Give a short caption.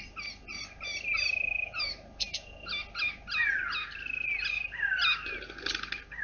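Wild birds calling in bush.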